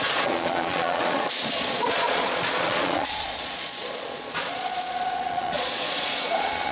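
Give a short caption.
CNC beam drilling line running, with a steady whine and repeated hissing bursts coming and going, and a few sharp knocks.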